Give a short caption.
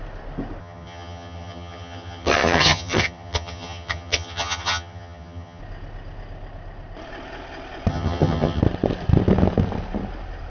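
A car tyre rolling over and crushing one object after another.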